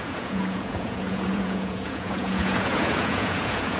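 Ocean surf: an even wash of waves breaking on a beach. A steady low tone is held from about half a second in until about three seconds in.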